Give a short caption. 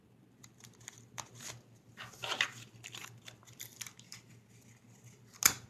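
Clear sticky tape pulled off a desk dispenser roll and torn on its teeth, a handful of sharp rips scattered through, with paper rustling and handling between them as the tape is pressed along paper edges.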